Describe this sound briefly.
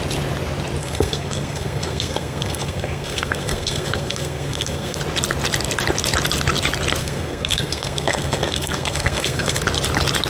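A dog eating soft food from a stainless steel tray.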